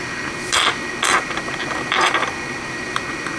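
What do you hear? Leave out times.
Plastic Lego Bionicle pieces clicking and clattering on a wooden tabletop as they are picked up and snapped together by hand. Scattered single clicks come first.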